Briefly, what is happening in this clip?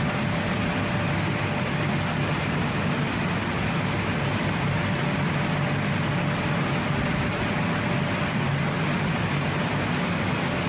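PE and wood-plastic granulating line running: a steady, even machinery noise of motors and drives, with a thin steady whine running through it.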